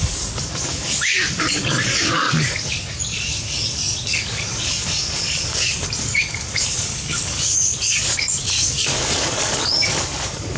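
Long-tailed macaques, mostly juveniles, making short high-pitched squeaks and chirps at irregular intervals, with a louder burst of calls about one and a half seconds in.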